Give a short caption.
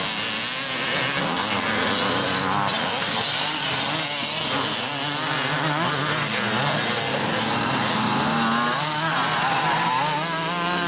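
Several vintage twin-shock motocross bikes racing, their engines revving up and down over one another as they pass and climb the hill.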